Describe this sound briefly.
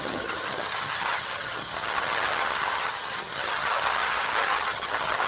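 Wind rushing over the microphone while edges scrape on packed snow during a descent of a groomed ski run.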